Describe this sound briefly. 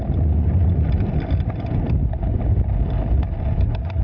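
Trek Fuel EX8 mountain bike riding fast over a dry dirt trail: tyre noise and a constant rattle of the bike over bumps, under wind rumble on the microphone.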